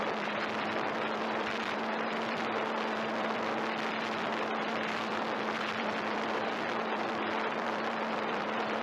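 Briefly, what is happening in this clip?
Electric RC model airplane's motor and propeller in flight, heard from a camera on the wing: a steady hum under loud rushing wind noise.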